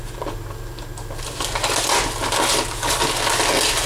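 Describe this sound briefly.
Brown paper parcel wrapping and packing tape being torn and crinkled by hand, in irregular rustling, crackling strokes.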